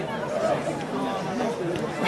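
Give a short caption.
Chatter of several voices talking and calling out at once.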